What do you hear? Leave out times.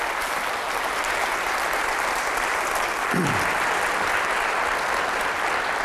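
Audience applauding.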